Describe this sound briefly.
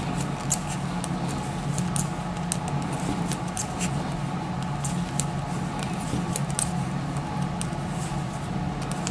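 Knitting needles clicking faintly and irregularly as stitches are worked, over a steady low hum.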